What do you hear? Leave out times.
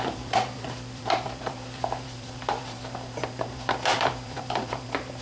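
Hands fitting and handling the vented plastic front cover of an electric fan motor during reassembly: scattered light plastic clicks and knocks.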